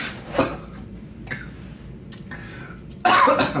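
A man coughing after a swig of straight vodka, the spirit catching in his throat: short coughs at the start and a louder, harsher cough near the end.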